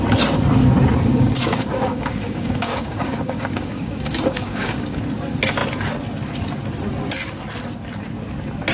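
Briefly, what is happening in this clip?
A metal spatula stirring chunks of pork and potato in a wet sauce in an aluminium pan, scraping and knocking against the pan many times over most of the stretch.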